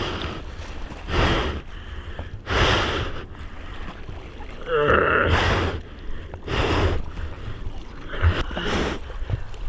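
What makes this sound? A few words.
water splashing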